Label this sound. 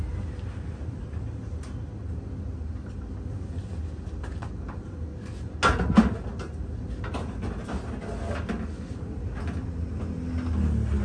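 clothes dryer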